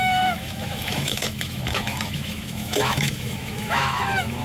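A goose honking twice: a short flat honk at the start and a falling honk about three and a half seconds in. Several sharp knocks fall between the honks, the loudest about two and a half seconds in.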